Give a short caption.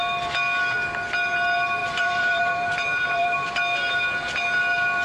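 Canadian Pacific 2816, a 4-6-4 Hudson steam locomotive, passing slowly at close range, its bell ringing over and over, with steam hiss and short repeated strokes from the engine.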